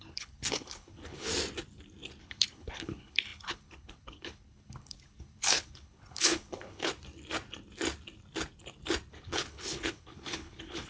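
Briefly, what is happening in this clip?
Close-up chewing of stir-fried minced pork with Thai basil and rice, with wet mouth clicks and smacks. A metal spoon and fork now and then clink and scrape on the plate.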